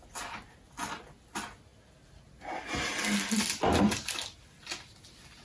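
A snack being bitten and chewed: a few short crunches about half a second apart, then a rustle and a sharp knock about three and a half seconds in.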